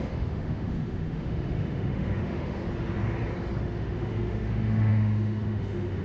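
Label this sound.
traffic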